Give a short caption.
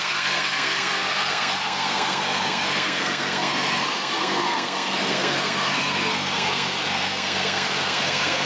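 High-pressure washer running steadily, its water jet hissing without a break over a low, constant motor hum.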